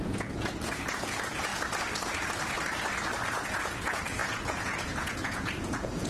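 Audience applause: many hands clapping at once, holding steady.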